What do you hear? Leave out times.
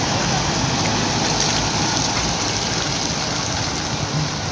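Vintage trolleybus driving past at low speed.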